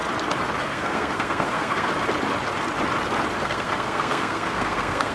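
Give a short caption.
Steady rain ambience.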